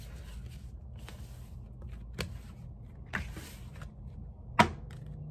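Tarot cards being handled and shuffled: three short spells of soft papery rustling, with a few sharp taps.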